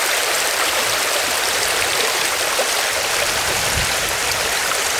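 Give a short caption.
Steady rush of a flowing stream running over rocks.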